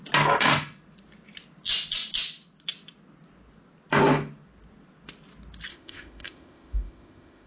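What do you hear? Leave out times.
Clear slime being squished and worked by hand, giving short wet pops and crackles.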